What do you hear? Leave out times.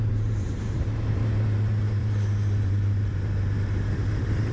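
Kawasaki Z1000's inline-four engine heard from the bike while riding through bends, with a steady drone and its pitch rising and falling several times with the throttle, over a constant rush of wind noise.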